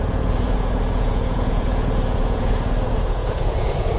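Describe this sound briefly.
BMW R 1250 GS boxer-twin motorcycle engine running steadily at low speed in slow traffic, with a constant low rumble and the noise of surrounding road traffic.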